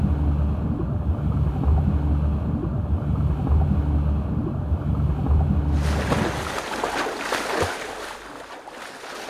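Muffled underwater rumble for about six seconds, then a swimmer's strokes splashing at the surface, the splashing fading toward the end.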